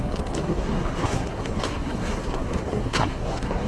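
Choppy sea water sloshing around stand-up paddleboards, with wind buffeting the microphone. A few sharp slaps of water break through, the loudest about three seconds in.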